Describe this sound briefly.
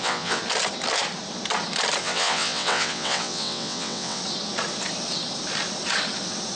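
Nerf foam-dart blasters being primed and fired: many irregular sharp clacks and snaps, with a steady high hiss behind them.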